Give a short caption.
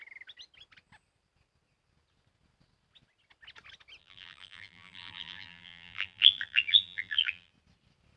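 Stripe-throated bulbuls calling.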